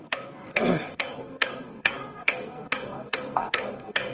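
Steel hammer tapping a Kirloskar diesel engine's timing gear onto its keyed shaft: a steady run of sharp metal-on-metal taps, about two and a half a second, each with a short ring, seating the gear to set the injection timing.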